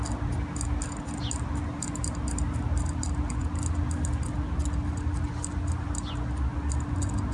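Small metal nut and washers being handled and threaded onto a bolt by hand: many quick, light clicks and ticks. Under them runs a low steady rumble.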